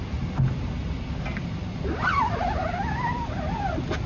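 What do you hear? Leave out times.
Manual screen-printing press being worked: a squeegee scraping ink across the screen mesh, with knocks and clunks from the press's screen frame.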